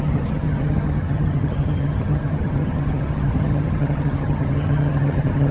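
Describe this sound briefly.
Deep, steady drone of a passing ro-ro cargo ferry's engines, a low hum with a few held tones under a hiss.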